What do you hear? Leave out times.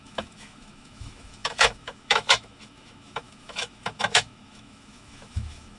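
Loose pine boards being set down and slid into place side by side, knocking and clacking against each other and the surface beneath in a scattered series of sharp knocks.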